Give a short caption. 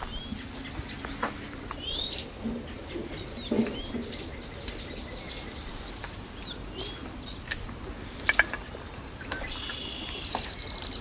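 Small birds chirping on and off in short, high calls, with clicks and rustles of rose-bush twigs being handled as rose hips are picked, and a few dull knocks.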